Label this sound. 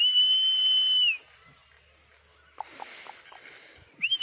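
whistle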